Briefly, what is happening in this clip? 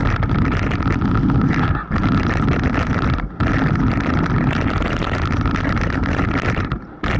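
Mountain bike riding fast down a rocky forest trail: a constant rumble and rattle of tyres and frame over stones and roots, with a steady high hum over it and wind on the microphone.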